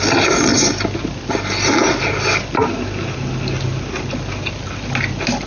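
Close-up eating sounds: two loud bursts of crunching and chewing on a mouthful of leafy greens, about a second apart, then a single sharp click about two and a half seconds in.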